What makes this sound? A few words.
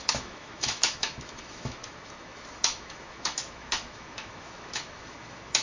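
laptop bezel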